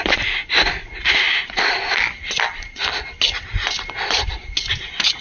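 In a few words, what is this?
footsteps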